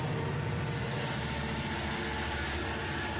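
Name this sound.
train horn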